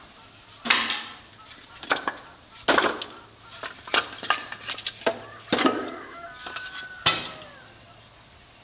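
Split firewood logs knocking and clattering against each other and the stove as they are handled and stacked, about nine sharp wooden knocks spread over several seconds.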